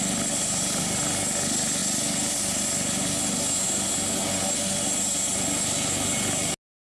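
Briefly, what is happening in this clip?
AgustaWestland AW139 helicopter's twin turboshaft engines and rotors running steadily, a constant high whine over the rotor noise.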